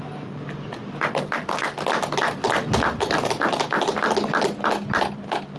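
Audience clapping: distinct, separate claps at about five a second, starting a little over half a second in.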